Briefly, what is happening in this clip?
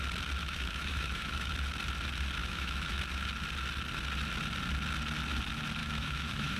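A 1999 Yamaha R1's inline-four engine idling close by.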